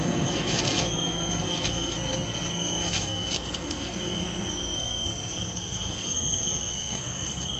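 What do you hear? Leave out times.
A steady high-pitched insect trill, cricket-like.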